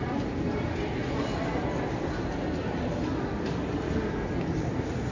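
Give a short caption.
Shopping-mall ambience: a steady low rumble with indistinct distant voices.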